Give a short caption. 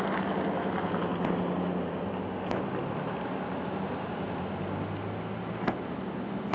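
Aerial firework shells bursting in a long series of sharp bangs.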